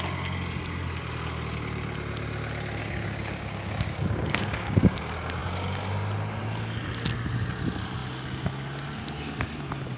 Sound effects > Vehicles
van takeoff
Van pulling out of parking lot. Recorded with my phone.
vehicle, motor, automobile, drive, driving, car, engine